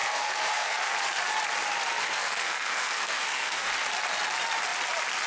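A crowd applauding steadily, with faint cheering voices in the clapping.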